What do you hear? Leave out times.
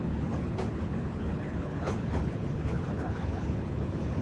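Train running along the track: a steady rumble with wheels clicking over rail joints.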